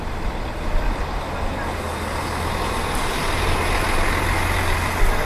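Low engine rumble of a large vehicle, swelling in the second half, over the general noise of a city street with people's voices.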